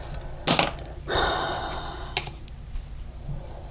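A paintbrush worked on a plastic watercolour palette. There is a sharp tap about two-thirds of a second in, then about a second of soft scrubbing as the brush stirs paint in a well, then a small click.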